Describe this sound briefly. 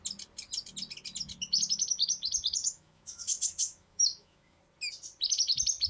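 Male Van Hasselt's sunbird (kolibri ninja) singing: rapid bursts of high, thin chirps and twittering trills, one after another with short gaps.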